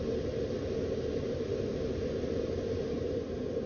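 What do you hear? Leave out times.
Steady cockpit drone of a U-2 in high-altitude cruise, engine and airflow noise heard from inside the canopy.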